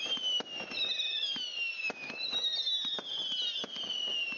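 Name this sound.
fireworks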